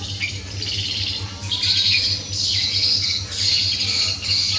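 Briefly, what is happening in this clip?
Dense outdoor bird chirping throughout, with a few short, faint rising-and-falling squeaks from a small animal and a steady low hum underneath.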